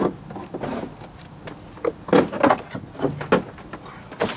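BMW E46 M3 plastic rear bumper cover being pulled off the car: a string of plastic knocks, clicks and rattles as it comes free of its mounts, loudest midway, with a short scrape near the end.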